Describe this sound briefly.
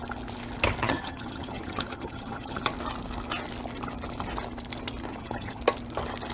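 A wooden spoon stirring thick coconut curry in a steel pot: soft wet sloshing with a few light knocks of the spoon against the pot, over a steady low hum.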